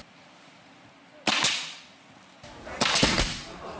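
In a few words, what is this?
nail gun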